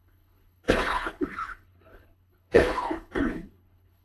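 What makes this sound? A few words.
cough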